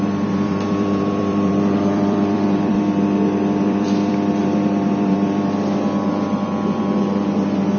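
Steady electrical mains hum from a running thyristor phase-angle-controlled AC-DC power supply cabinet. Several low tones are layered into an even drone that stays unchanged throughout.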